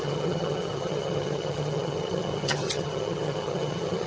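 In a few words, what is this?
medical laser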